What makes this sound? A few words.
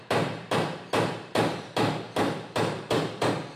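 hammer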